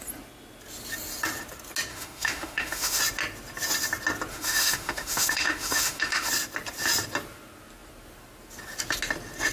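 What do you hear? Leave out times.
Clinks, taps and scraping of metal and plastic as an AR-style rifle upper receiver and an Otis Star Chamber cleaning tool are handled and fitted together.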